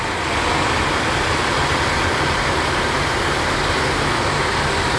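Diesel engine of a Kenworth semi truck idling: a steady low rumble.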